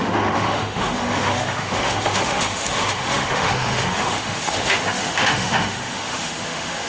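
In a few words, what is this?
excavator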